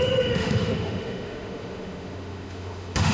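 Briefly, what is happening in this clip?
Players' voices and calls during an indoor volleyball game, echoing in a large hall.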